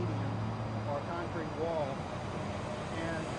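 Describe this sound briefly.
A man speaking, over a steady low hum of idling vehicles.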